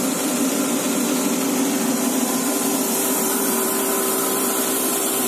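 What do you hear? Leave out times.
Steady noise of processing machinery running, with a constant hum, from a vibrating screen driven by electric vibration motors and other plant machines.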